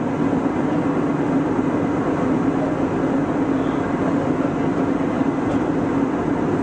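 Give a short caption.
Nagoya Municipal Subway 3000-series electric train running at steady speed, a continuous rumble of wheels and running gear heard from inside the front car.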